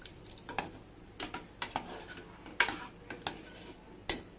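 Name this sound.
ladle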